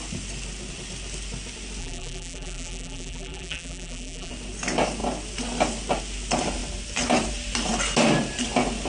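Steel spatula stirring semolina sheera in a metal kadhai as sugar is mixed in. The first half is only a faint low sizzle; from about halfway come repeated scraping strokes of the spatula against the pan, one or two a second, the loudest near the end.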